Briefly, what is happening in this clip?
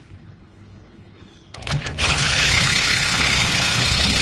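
A few clicks and knocks.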